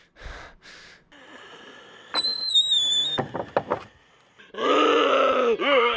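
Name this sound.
human groan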